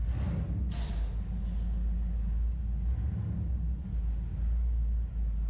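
Side-by-side UTV driving on a trail, a steady, heavy low rumble of engine and drivetrain.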